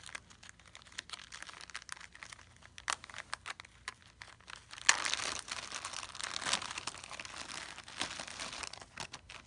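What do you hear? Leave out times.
Clear plastic zip-top bag crinkling and rustling as a hand rummages in it and draws out a figure, with scattered sharp crackles.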